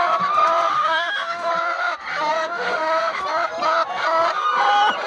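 A flock of laying hens clucking, many short calls overlapping at once.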